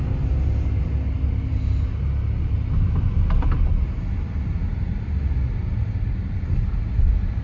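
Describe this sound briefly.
Steady low rumble of tyres and engine heard from inside a car's cabin while driving slowly.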